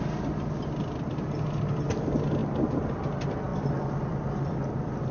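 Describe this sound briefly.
A sailboat's auxiliary engine running at a steady speed, with wind and water noise over it, as the boat motors slowly out of the mooring field.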